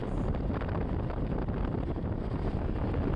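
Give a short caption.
Wind rushing over the microphone of a moving motorcycle, a loud steady rush.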